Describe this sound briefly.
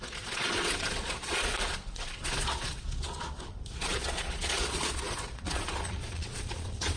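Plastic packaging bags crinkling and tearing as they are cut open with a hobby knife and the blaster magazines are pulled out. The rustling is dense through most of the stretch.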